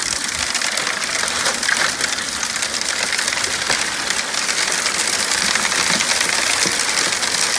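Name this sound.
water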